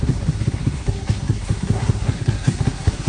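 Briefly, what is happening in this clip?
Newly assembled motorcycle engine running steadily, loud, with a fast choppy exhaust beat.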